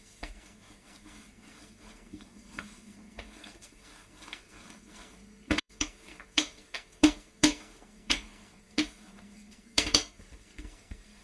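Cake dough being flattened and rolled on a floured silicone mat: soft pats of hands on the dough, then a rolling pin knocking sharply at each back-and-forth stroke, about two a second, for the second half.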